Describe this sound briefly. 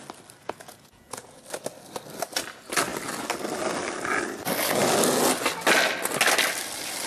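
Skateboard on concrete and asphalt: wheels rolling, with the board's tail popping and the board and trucks clacking down again and again as tricks are landed.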